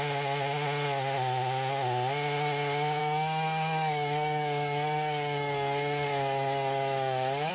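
Stihl 500i fuel-injected chainsaw held at full throttle, cutting steadily through a thick block of dried red oak. The engine note stays steady under load, sags briefly about two seconds in, and wavers near the end as the chain nears the bottom of the cut.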